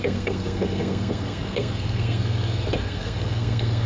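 Scattered light clicks and taps from a line being hauled up by hand over a small aluminium boat, with a low steady hum underneath.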